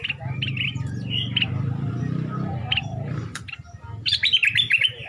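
Stripe-throated bulbul singing: short chirped notes throughout, then a loud, quick run of notes about four seconds in. A low steady hum sits underneath during the first half.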